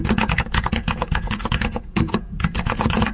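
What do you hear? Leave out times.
Fast typing on a mechanical keyboard with silent brown switches, muffled tactile switches with dampened keystrokes: a dense run of key clicks.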